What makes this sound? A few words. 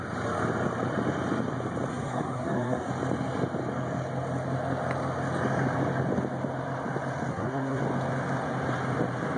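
ship engine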